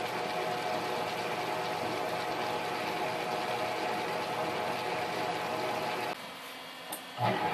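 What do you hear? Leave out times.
Mini lathe running with a steady motor whine while a grooving tool cuts a groove into an aluminium pulley blank.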